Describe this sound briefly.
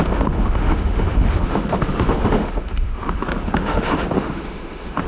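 Mountain bike riding fast down a steep dirt trail: tyres rolling over the ground and the bike rattling over bumps in quick irregular knocks, with wind rumbling on the microphone.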